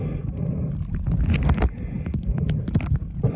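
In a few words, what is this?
snorkel breathing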